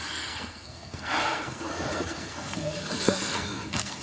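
A person breathing hard from the effort of climbing steep stone steps, with loud, hissing breaths close to the microphone about one and a half seconds in and again about three seconds in.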